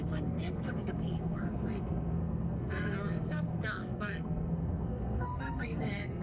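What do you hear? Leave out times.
A woman talking inside a moving car, over the steady low hum of the car's engine and road noise.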